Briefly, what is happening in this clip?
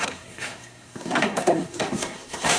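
Handling noise: hard objects knocking, clattering and rubbing.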